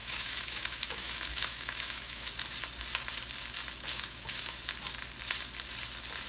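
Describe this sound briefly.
Cooked rice with cumin and cashews sizzling in a hot stainless steel frying pan as a wooden spatula stirs and tosses it, with frequent small clicks of the spatula against the pan over a steady hiss.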